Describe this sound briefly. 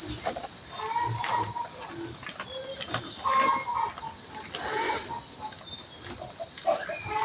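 Chickens clucking faintly in short, scattered calls.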